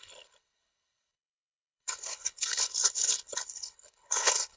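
Grass and leaves rustling and crackling close to the microphone in three bursts, the first and longest starting about one and a half seconds in.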